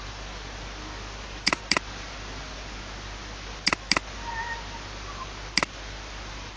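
Computer mouse button clicking: two quick double-clicks, about two seconds apart, then two single clicks a second apart, over a faint steady hum.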